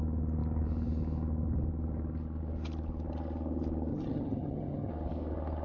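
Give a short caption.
Boat motor running at a steady low hum, with a few light clicks over it.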